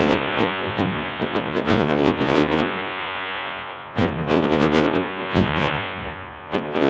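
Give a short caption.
Fireworks display.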